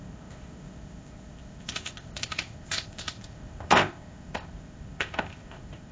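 Small clicks and taps from hands working crimp terminals and a crimping tool, in an uneven cluster, with one sharper knock about four seconds in.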